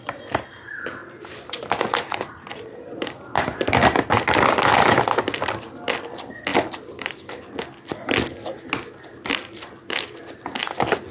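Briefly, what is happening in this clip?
Plastic pouch of Fortune basmati rice crinkling and crackling as it is handled and squeezed, in irregular bursts.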